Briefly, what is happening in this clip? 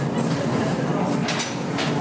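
Small underground mine rail cars running on the track, a steady loud rumble with irregular sharp clicks and clanks from the wheels and couplings, and voices underneath.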